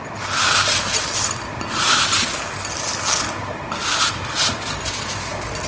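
Fingers scooping and stirring crisp fried Indian snack sticks in a ceramic bowl: dry rustling with light clinks, in about four short bursts.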